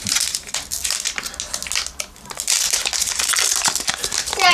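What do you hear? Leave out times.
Foil wrapper of an Upper Deck hockey card pack crinkling and tearing as it is pulled open by hand, in quick irregular crackles.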